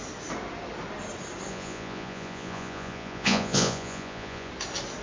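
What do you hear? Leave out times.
A wooden longbow shot: a sharp snap as the bowstring is released.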